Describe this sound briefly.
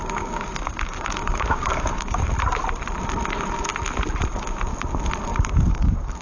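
Underwater sound picked up through a GoPro's waterproof housing: a constant crackle of sharp clicks over low, muffled thumps and rumbles of moving water.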